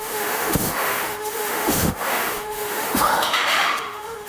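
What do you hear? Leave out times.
Smith machine loaded with weight plates.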